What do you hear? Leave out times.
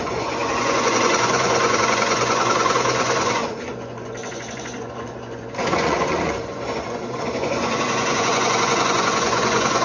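Benchtop drill press running and boring a 2 1/8 inch Forstner bit through dense red oak hardwood, a steady loud cutting noise that drops off briefly several times. The large bit is a little harder to get through the oak and takes quite a bit of horsepower to spin.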